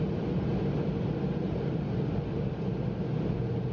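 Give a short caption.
Steady cabin drone of a McDonnell Douglas MD-88 airliner in flight: its rear-mounted Pratt & Whitney JT8D turbofans humming low under a constant rush of airflow, heard from a seat over the wing.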